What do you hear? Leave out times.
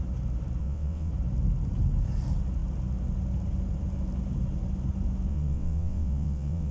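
Car engine and road noise heard from inside the cabin while driving, a steady low rumble.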